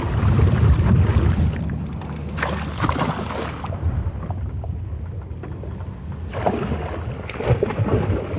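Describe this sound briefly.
A kayak on the water: water noise and wind on the microphone, with scattered short knocks.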